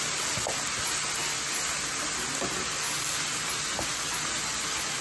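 Wet shredded cabbage and bok choy sizzling in a hot oiled pan as a wooden spoon folds them in, the water left from washing hissing in the oil. Three light knocks of the spoon against the pan.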